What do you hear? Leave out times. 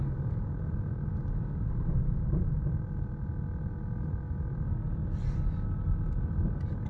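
Steady low rumble of a car driving at a constant pace, its engine and road noise heard from inside the cabin.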